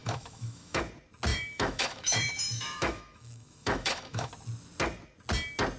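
Rhythmic sound collage made from knocks, bangs and clanks sampled in a car scrapyard and looped into a beat, several hits a second, with short pitched metallic ringing tones among them.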